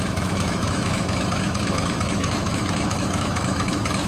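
Airboat engine running steadily at low speed.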